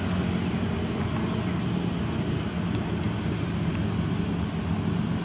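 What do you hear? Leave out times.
Steady low mechanical rumble and hiss with a faint hum.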